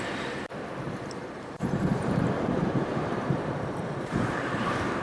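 Wind buffeting the microphone: a steady rumbling hiss that grows louder about two seconds in.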